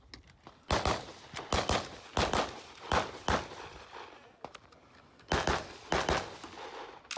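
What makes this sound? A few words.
gunshot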